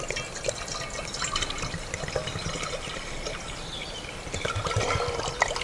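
Water pouring from a drinking bottle into a stainless-steel cooking pot, an even trickling splash as the pot fills.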